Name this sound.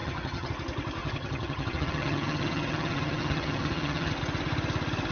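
vehicle engine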